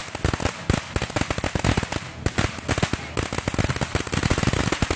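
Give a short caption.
Consumer fireworks crackling: a dense, rapid run of loud pops over a steady hiss.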